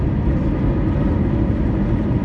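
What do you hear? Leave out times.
Airbus A320 landing, heard from inside the cabin over the wing.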